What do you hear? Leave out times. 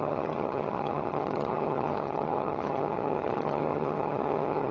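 Steady engine and road noise heard inside a moving vehicle's cab, with a faint constant hum running through it.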